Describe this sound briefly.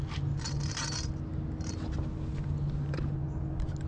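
A flat steel finishing tool scraping along a fresh caulk bead in the joint between brick and concrete, in a series of short strokes.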